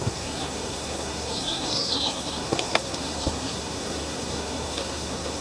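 Outdoor village ambience: a steady background hiss with a few short, high bird chirps about one and a half seconds in, and a handful of faint clicks.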